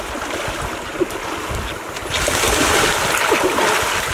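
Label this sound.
water splashing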